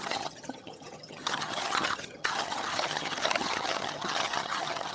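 Water being poured from a container: a short pour, a brief pause, then a steady pour from about two and a half seconds in.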